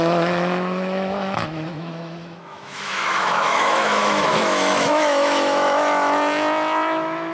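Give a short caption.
Rally cars driven hard on a tarmac stage, one after the other. The first engine rises in pitch.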